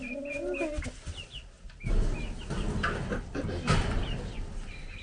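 Chickens in a coop: low clucking from the adult birds and short, high peeps from chicks. About two seconds in comes a loud burst of rustling, scuffling noise lasting a couple of seconds, then more peeping.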